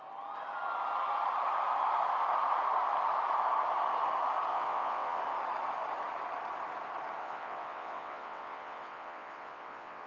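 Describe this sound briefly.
A large arena crowd cheering and applauding.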